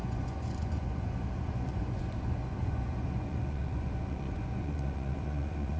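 Car cabin noise while driving: steady engine and tyre rumble with a thin, steady higher tone over it. The low rumble shifts about five seconds in.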